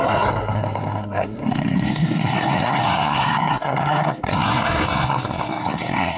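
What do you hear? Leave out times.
Tiger roaring: a long, rough roar that starts suddenly.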